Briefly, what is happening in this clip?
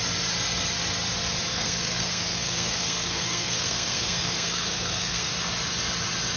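Pressure washer spraying a jet of water onto a carpeted minivan floor mat: a steady hiss, with the pressure washer's motor humming underneath.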